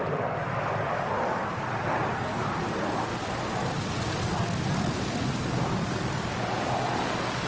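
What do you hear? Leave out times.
Pitts Special aerobatic biplane's piston engine and propeller running steadily at low power as it taxis on grass.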